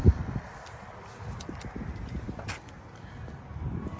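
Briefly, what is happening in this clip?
Uneven low rumbling handling and wind noise on a hand-held phone microphone as it is carried along the side of an SUV.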